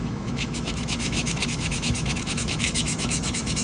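A scratch-off lottery ticket being scratched, its coating scraped off in quick, even back-and-forth strokes starting about half a second in.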